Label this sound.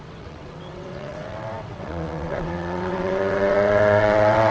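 motorcycle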